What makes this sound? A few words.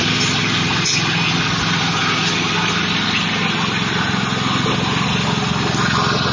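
lawn mower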